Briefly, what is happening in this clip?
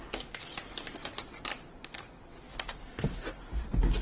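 Trading cards in plastic sleeves and rigid top loaders being handled and set down on a mat: scattered light clicks, taps and rustles.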